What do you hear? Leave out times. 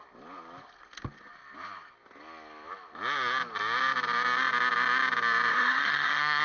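Enduro dirt bike engine revved in repeated blips.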